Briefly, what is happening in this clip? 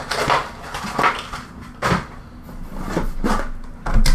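Cardboard boxes being handled: a sealed card box is pulled from an open cardboard shipping case and set down, giving a string of knocks, rustles and clicks.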